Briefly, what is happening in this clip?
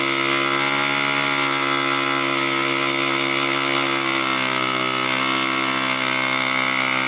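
Honda CT110 postie bike's small single-cylinder four-stroke engine held at high revs through a long, steady burnout, the rear knobby tyre spinning on concrete. The pitch wavers a little but stays high.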